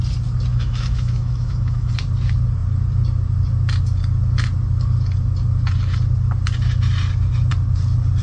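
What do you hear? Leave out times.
Scissors snipping around the curves of a decal sheet.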